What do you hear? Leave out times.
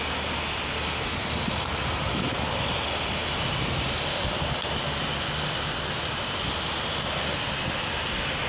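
Cessna 152's four-cylinder Lycoming engine and propeller droning steadily, heard from the ground as the trainer climbs away after takeoff.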